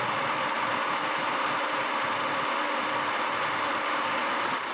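Carbureted car engine idling steadily with a freshly cleaned carburetor, new spark plugs and a new fuel filter.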